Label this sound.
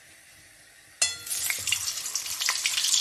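frying butter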